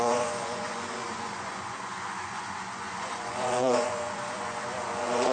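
Honeybees buzzing at a wooden hive entrance. The low hum swells three times as single bees fly close past, most sharply and loudest about three and a half seconds in.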